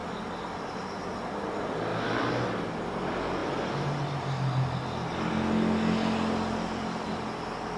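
Distant road traffic: a motor vehicle's engine passes, swelling about one and a half seconds in, loudest in the middle with its note rising, then fading near the end, over a steady background of traffic noise.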